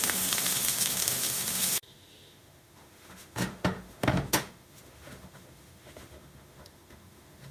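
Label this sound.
water tap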